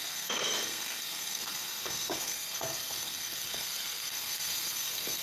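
Small shrimp sizzling in a frying pan, a steady hiss broken by a few sharp taps and clinks of utensils; the loudest clink, with a slight ring, comes about half a second in.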